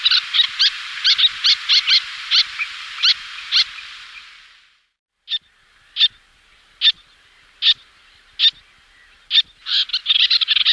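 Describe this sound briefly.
Little terns calling: a rapid, overlapping series of short, sharp, high calls.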